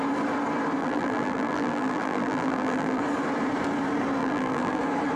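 Steady, even mechanical rumble with a constant low hum and a rushing noise over it, unchanging throughout.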